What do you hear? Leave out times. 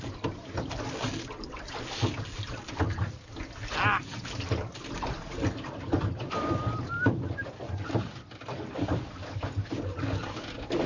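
Rowing an aluminium rowboat: the metal oars knock and creak in their oarlocks stroke after stroke, with the blades splashing in the water and a couple of short squeaks.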